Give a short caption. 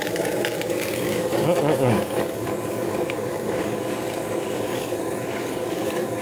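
Blazer butane kitchen torch burning steadily.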